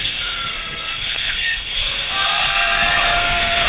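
Blue Fire Megacoaster train running along its track at speed, with rumble and wind rushing over the camera, and riders giving long held yells over it.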